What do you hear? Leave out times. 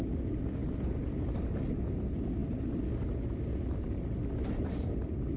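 Sagano Romantic Train's SK200 passenger car running along the track: a steady, loud wheel-and-rail rumble with irregular clicks and clacks from the wheels.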